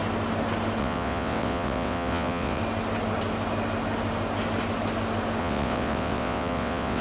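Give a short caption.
Steady low hum of idling diesel train engines, its pitch unchanging, with scattered light sharp ticks over it.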